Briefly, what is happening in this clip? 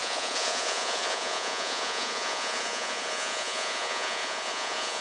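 Rear-end diesel locomotives of a coal train passing close by: engines running and steel wheels rolling on the rail, a steady grinding rush with faint whining tones through it.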